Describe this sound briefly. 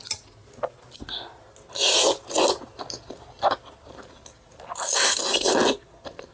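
Close-up chewing and wet mouth clicks of someone eating pork thukpa noodle soup.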